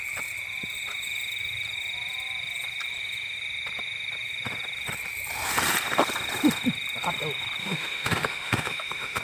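Steady high-pitched night chorus of calling animals, a continuous ringing drone. From about five and a half seconds in, grass and dry leaves rustle and crackle as hands push into the vegetation.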